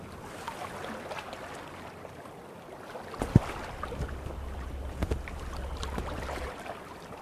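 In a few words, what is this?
boat wake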